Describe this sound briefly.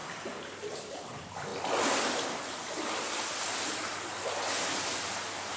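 A swimmer doing backstroke: irregular splashing from arm strokes and kicks, echoing in an indoor pool hall.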